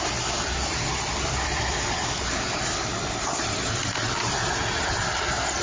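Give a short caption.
Butane torch burning with a steady hiss while heating the heat-shrink tube on a battery cable's copper lug, with a couple of light clicks.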